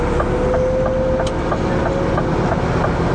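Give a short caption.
Lorry diesel engine running under light load as the laden transporter pulls slowly away, heard from inside the cab.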